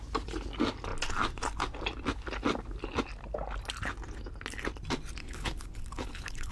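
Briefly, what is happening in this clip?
Close-miked crunching and chewing as a person bites into crispy fried food, one crackly bite after another, with several louder crunches along the way.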